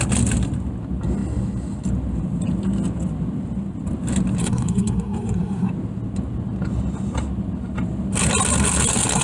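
Rustling and crinkling of burger packaging being handled: a few short, quiet rustles early on and around the middle, then a louder stretch of crackling in the last second or so.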